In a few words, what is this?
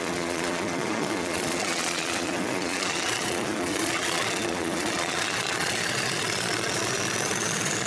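diesel locomotive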